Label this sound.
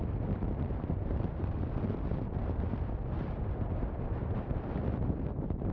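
wind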